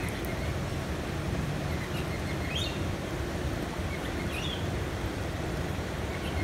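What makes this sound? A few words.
ambience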